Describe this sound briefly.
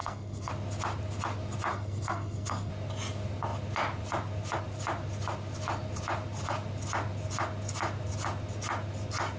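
Kitchen knife slicing a tomato on a wooden cutting board.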